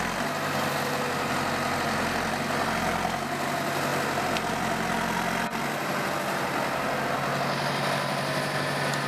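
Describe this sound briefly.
Valtra N121 tractor's diesel engine running steadily and loud while the tractor hauls a log-laden forestry trailer slowly through deep snow.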